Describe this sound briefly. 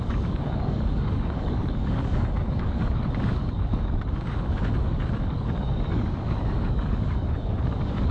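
Steady wind buffeting on the microphone over the rumble of a moving road vehicle.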